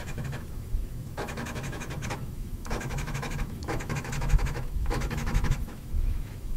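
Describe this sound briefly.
A coin scraping the scratch-off coating from a paper lottery ticket, in a run of short strokes with brief pauses between them.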